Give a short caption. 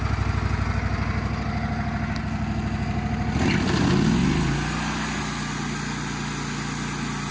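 Wood-Mizer portable band sawmill's engine running steadily.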